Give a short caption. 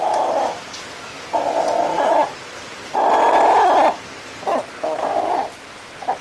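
Hen squawking while being handled.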